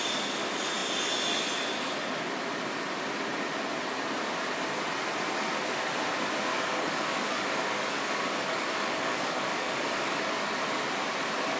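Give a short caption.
Powder coating booth's extraction fan running with a steady, loud rush of air.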